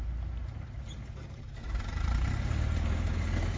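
1943 Willys MB jeep's engine pulling under load as it tries to climb out of a hole in a rock ledge, getting louder a little past halfway as more throttle is given.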